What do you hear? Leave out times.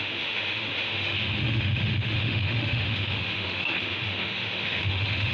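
Pieces of tempeh frying in shallow oil in a wok, a steady sizzle, while a metal spatula scrapes and taps the pan as the nearly done pieces are turned and lifted.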